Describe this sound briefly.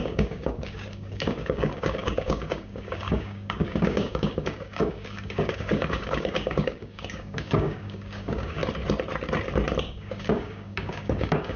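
Wooden spoon beating thick cake batter in a glass mixing bowl.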